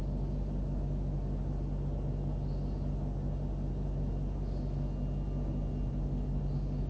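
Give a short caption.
Steady low hum and rumble, unchanging throughout, with no distinct knocks or clicks.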